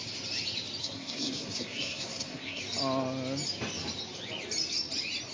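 A dense chorus of many caged small birds, such as budgerigars, chirping and chattering continuously in high, short calls.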